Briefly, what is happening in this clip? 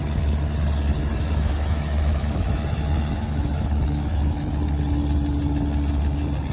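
Diesel tractor engine running steadily under heavy load, pulling an overloaded sugarcane trolley, with a low drone that holds one speed and no clear revving.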